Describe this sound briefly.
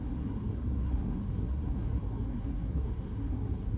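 Steady cabin noise inside a Boeing 737 MAX 8 in flight, heard from a window seat beside the wing: the CFM LEAP-1B engine and rushing air make an even, low rumble.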